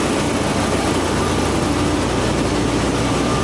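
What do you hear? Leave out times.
Loud, steady machinery noise of an LNG carrier's engine room with dual-fuel diesel-electric propulsion: running engines and auxiliary machinery in a dense continuous din, with a few faint steady tones coming and going.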